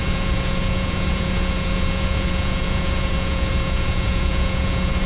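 Steady electrical hum under a faint hiss, with no other sound.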